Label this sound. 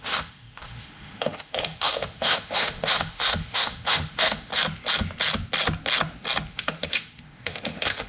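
ratchet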